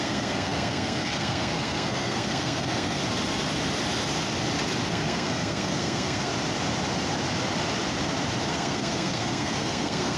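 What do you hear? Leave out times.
Floodwater pouring through the open spillway gates of Srisailam Dam into the plunge below: a steady, unbroken rush of falling water.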